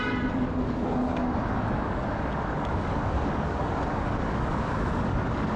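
Steady road traffic noise, with a short car horn toot right at the start.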